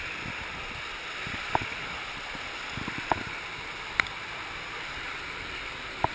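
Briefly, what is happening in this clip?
Rushing water of a natural waterfall slide and stream.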